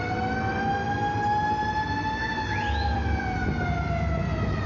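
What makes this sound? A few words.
siren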